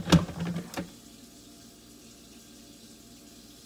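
Thick blended smoothie poured from a blender jar into a glass: a few glugs and clinks in the first second, then only a steady faint hiss.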